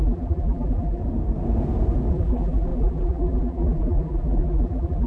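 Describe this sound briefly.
Car driving along a paved road: a steady low rumble of engine and tyres.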